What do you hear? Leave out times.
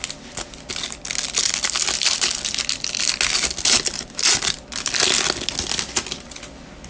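Hands tearing open the cellophane wrapper of a Panini Prizm basketball card cello pack.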